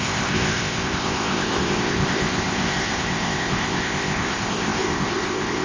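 Muddy flash-flood water surging through a street as a steady, dense rushing noise.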